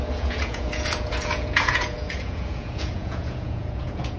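Scattered light clicks and small metal clinks, the loudest just under two seconds in, over a steady low hum.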